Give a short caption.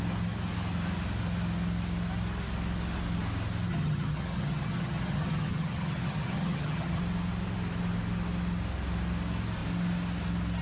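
Jet boat's engine running steadily under way.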